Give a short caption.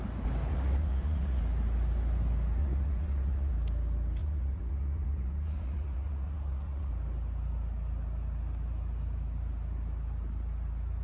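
A car engine idling: a steady low rumble that holds even throughout.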